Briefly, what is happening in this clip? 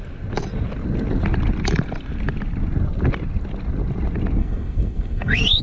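Mountain bike rattling and knocking as it rides fast down a rough dirt trail, with wind noise on the microphone.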